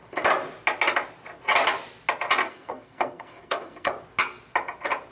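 Ratchet wrench snugging down the bolts of a billet truck hood hinge: a run of short sharp clicking strokes, a few a second.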